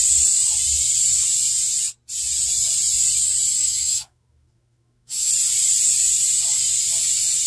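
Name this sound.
spray paint can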